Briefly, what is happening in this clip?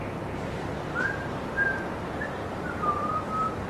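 A person whistling a short tune.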